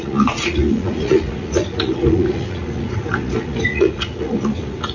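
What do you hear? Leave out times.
Close chewing of crispy battered fried tofu stuffed with meatball, eaten with rice: scattered soft crackles and wet mouth clicks, with a faint steady hum underneath.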